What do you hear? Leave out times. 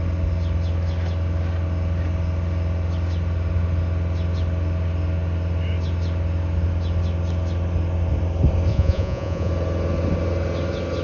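Engine of heavy construction equipment running steadily at constant speed, a low drone.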